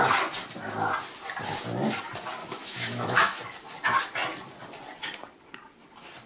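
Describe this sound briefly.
Two dogs play-fighting on a bed.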